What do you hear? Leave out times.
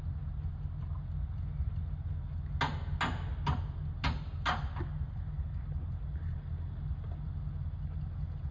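GMC 7000 dump truck's engine idling.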